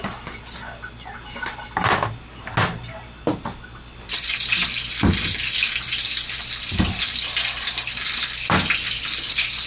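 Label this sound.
running water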